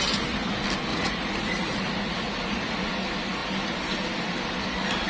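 Fingers rubbing and pressing a Spanish bull leather wrap onto a pool cue butt, with a short scrape right at the start and a few faint ticks, over a steady low hum.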